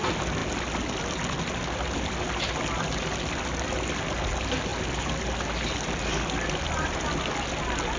Rüttenscheid, Essen, Deutschland - essen, rüttenscheider markt, old market fountain
Am Rüttenscheider Markt. Der Klang des alten, wieder restaurierten Marktbrunnens
At the market place. The sound of the old, now renovated market fountain.
Projekt - Stadtklang//: Hörorte - topographic field recordings and social ambiences
Essen, Germany, 26 April, 13:30